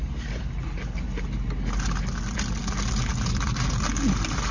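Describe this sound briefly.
Rustling and crinkling of plastic salad packaging being handled, with scattered light clicks, over a steady low hum.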